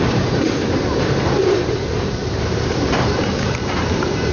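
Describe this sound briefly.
Freight train of loaded flatcars rolling past close by: a steady rumble of steel wheels on rail with irregular clicks as the wheels cross rail joints.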